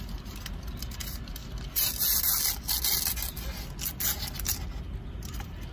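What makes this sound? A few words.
paper wrapper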